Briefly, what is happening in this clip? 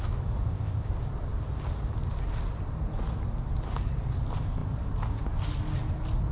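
Insects in dense summer vegetation shrilling in one steady, high-pitched drone, over a low rumble and a few soft footsteps through grass.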